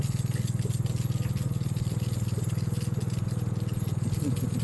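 Small engine of a barrel train's towing vehicle running steadily at low speed, a continuous low drone with a fast even pulse, as the ride rolls along.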